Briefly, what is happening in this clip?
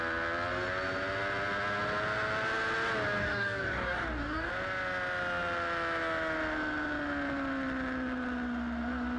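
Sport motorcycle engine at full track pace, heard over wind rush, with its note rising and falling as the rider works the throttle.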